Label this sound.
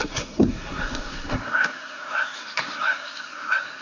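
geese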